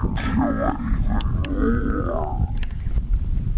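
Drawn-out, wordless, animal-like vocal calls whose pitch swoops up and down, over a low rumble of wind on the microphone. A few short clicks follow in the second half.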